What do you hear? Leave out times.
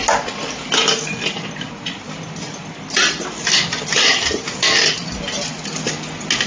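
Clinks and knocks of a mixer-grinder jar and steel containers being handled while batter is scraped out of the jar by hand.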